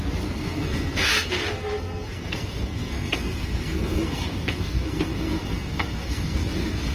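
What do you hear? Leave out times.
Freight train rolling past a level crossing at close range.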